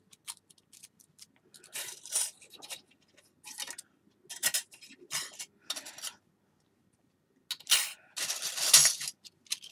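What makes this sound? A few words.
metal findings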